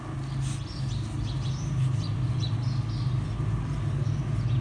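Dogs growling in play, a continuous low rumbling growl as the mother dog and her puppy wrestle and mouth at each other.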